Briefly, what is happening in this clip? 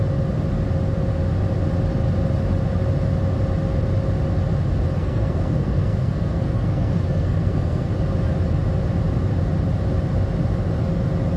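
Jet airliner cabin noise on the approach, heard from a window seat over the wing: a steady, deep rush of engine and airflow noise with a steady tone running through it.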